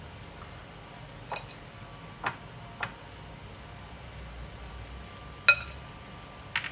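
A spoon clinking against dishes five times, the loudest about five and a half seconds in, over a low steady hum.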